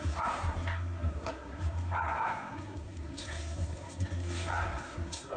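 A dog barking a few times at intervals.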